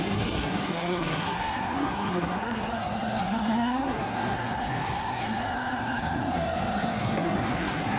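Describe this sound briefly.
Drift car sliding with its engine held at high revs and tyres screeching, mixed with the whine of an FPV racing drone's motors.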